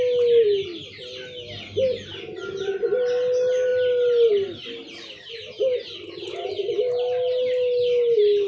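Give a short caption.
Puter pelung dove cooing.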